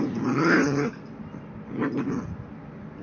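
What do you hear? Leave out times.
Maltese puppy play-growling in short bursts while mouthing and pawing at a person's hand.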